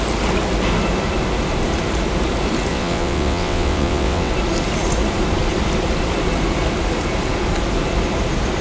Soundscapes > Nature
Ambisonics Field Recording converted to Binaural. Information about Microphone and Recording Location in the title.